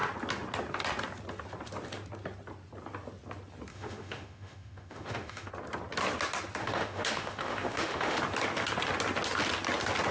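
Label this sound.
bag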